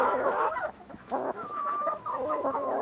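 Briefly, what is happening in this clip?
A flock of chickens, light Brahma hens among them, clucking steadily in irregular overlapping calls while they feed.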